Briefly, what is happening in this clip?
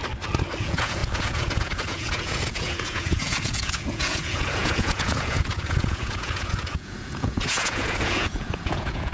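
Shop vacuum running, its hose nozzle working over boat carpet with many small clicks and knocks.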